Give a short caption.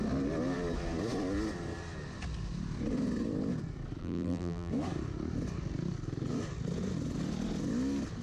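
Yamaha YZ250 two-stroke dirt bike engine, heard from the bike itself, revving up and dropping back again and again under changing throttle as it climbs and winds along the trail.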